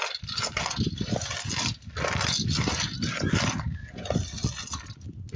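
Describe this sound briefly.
Roasting palm kernels rattling and clinking against a steel pot as they are stirred with a wooden stick over a wood fire.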